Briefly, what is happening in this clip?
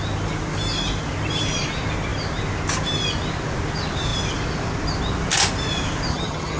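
Small birds chirping in the background.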